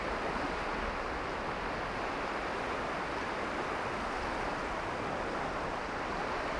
Frederiksvej, Nexø, Denmark - Small waves
Small waves, from sandy beach
Petites vagues, plage de sable